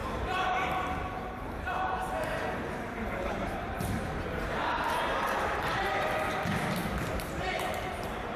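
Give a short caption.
Voices calling out several times during a football match, echoing in a large indoor hall, with a couple of sharp thuds of the ball being kicked.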